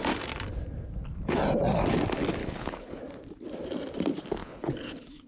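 Boots crunching in packed snow as a person steps up to an ice-fishing hole and kneels, with a longer stretch of snow crunching and scuffing about a second in. Two sharp knocks follow near the end as the wooden tip-up is taken hold of.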